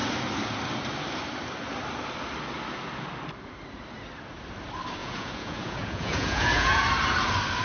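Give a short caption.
Wooden roller coaster train rumbling along its wooden track.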